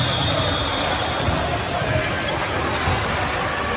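A volleyball being struck during play, with a few short, sharp thuds of hands and forearms on the ball, over players' voices in the hall.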